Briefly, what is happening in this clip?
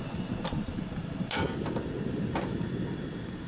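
Irregular metal clinks and knocks of a tin can and camp cookware being handled, some short and ringing.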